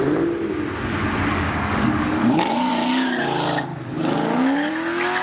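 Ford Mustang accelerating hard away from a standstill: for about the first two and a half seconds there is a dense noisy stretch with the engine revving and the tires squealing. Then the engine note climbs, drops sharply about four seconds in, and climbs again.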